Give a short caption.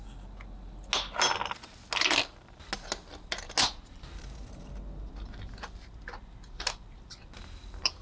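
Sharp metallic clicks and taps from a pocket knife being handled.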